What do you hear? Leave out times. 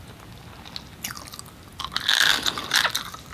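Close-up eating sounds of roasted pig head (lechon): irregular crunching, chewing and wet mouth clicks.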